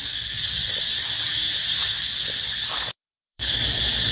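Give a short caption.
Steady high-pitched drone of insects, unchanging throughout.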